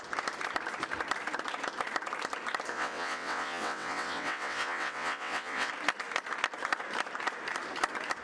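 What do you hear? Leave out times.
Small audience applauding steadily, a dense patter of hand claps that holds at the same level throughout.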